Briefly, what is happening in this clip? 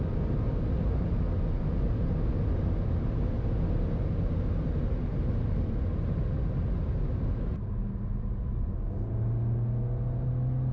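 2022 CUPRA Ateca's 2.0-litre turbocharged four-cylinder under full throttle, heard from inside the cabin over heavy wind and road noise. It first holds high revs near top speed in sixth gear.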